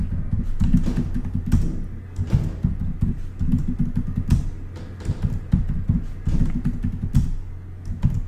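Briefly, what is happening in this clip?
Computer keyboard typing in short runs of keystrokes with brief pauses between them, as passwords are entered one prompt after another.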